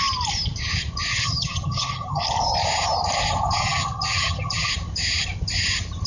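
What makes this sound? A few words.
baby birds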